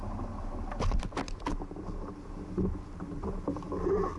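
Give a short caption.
Water rushing and slapping against the hull of a Hobie Getaway sailing catamaran under way, with wind buffeting a microphone mounted low on the hull.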